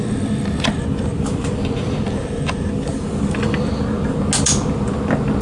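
Scattered small clicks and knocks of hands handling a model police car on its display turntable, over a steady low hum. The loudest clicks come a little after four seconds in.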